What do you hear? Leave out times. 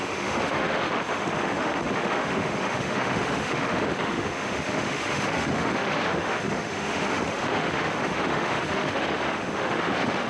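Loud, steady rushing noise of aircraft engines running on the flight line, mixed with wind buffeting the microphone.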